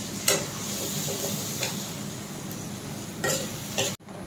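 Leafy greens sizzling in a hot pan while being stirred, with a few knocks of a utensil against the pan. The sound breaks off abruptly for a moment just after four seconds.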